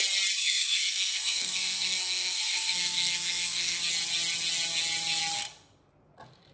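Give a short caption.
Very loud aluminium rear freehub of a Sava X9.9 road bike buzzing as the rear wheel is spun by hand and coasts, its pawls ratcheting too fast to hear singly.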